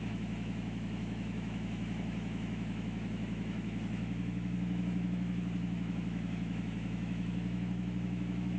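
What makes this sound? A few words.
car engine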